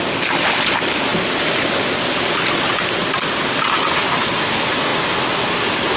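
Steady rush of river water in the tailwater below a dam, with a few short splashes and knocks about half a second in and again from about two and a half to four seconds in as a catfish is landed in a net beside the boat.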